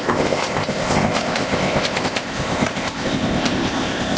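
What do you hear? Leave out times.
HSB 99 7232, a metre-gauge 2-10-2T steam tank locomotive, running past under steam with its train, growing louder as it nears.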